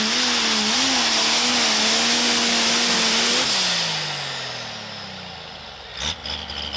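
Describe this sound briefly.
Pro stock diesel pulling truck, a Dodge Ram, under full throttle pulling the sled.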